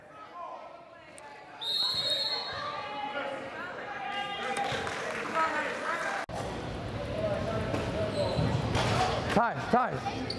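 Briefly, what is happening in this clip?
Basketball game play on a hardwood gym court: the ball bouncing, sneakers squeaking in short rising-and-falling chirps, and voices calling out, all echoing in the large hall.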